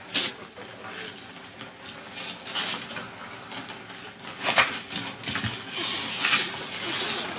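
Velcro hook-and-loop fabric tearing apart in short rasping rips as a Velcro-covered jumpsuit is pulled free: a sharp rip about half a second in, another near five seconds, and longer rasps around six to seven seconds, with shuffling and clatter of handling between them.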